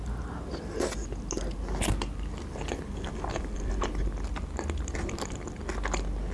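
A person biting into and chewing a Philadelphia sushi roll with teriyaki sauce: irregular soft clicks of chewing, the loudest about one and a half seconds in.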